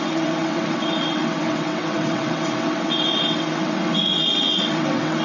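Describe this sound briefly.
Steady machine hum with a constant low tone.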